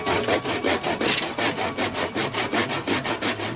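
Hand saw cutting through wood in quick, regular back-and-forth strokes.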